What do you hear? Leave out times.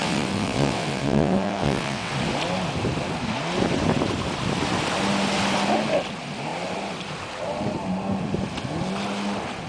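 Stand-up jet ski's engine revving up and down over and over, its pitch rising and falling in waves, along with the rush of water spray as it carves tight turns.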